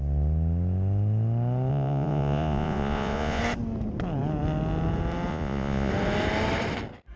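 Turbocharged 2002 Audi A4 engine under hard acceleration, revving up steadily through one gear, a brief break and drop in pitch at a gear change about three and a half seconds in, then climbing again through the next gear. The sound cuts off suddenly near the end.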